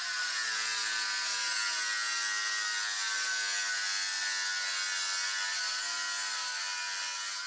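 Angle grinder with a cut-off disc cutting 3 mm aluminium sheet: a steady, high motor whine with a hiss from the cut, easing off slightly near the end.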